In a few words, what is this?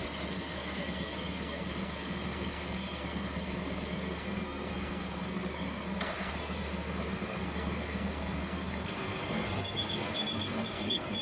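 mower engine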